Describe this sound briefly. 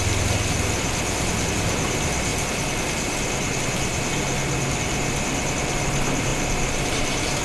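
Steady room tone: an even hiss with a low hum underneath, unchanging throughout.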